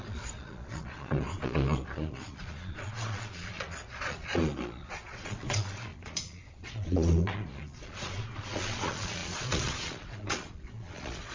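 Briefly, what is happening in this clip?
Cowhide and tools being handled on a workbench while it is laid out for a rough cut: scattered soft knocks and rubbing.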